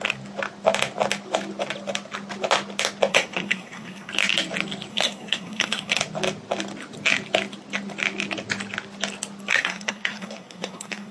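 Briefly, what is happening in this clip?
Close-miked chewing of slate pencil pieces: a steady run of irregular, sharp, gritty crunches as the chalky sticks break between the teeth.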